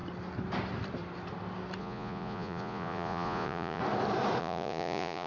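A car passing by on the road, its tyre and engine noise swelling slowly to a peak about four and a half seconds in, then easing off.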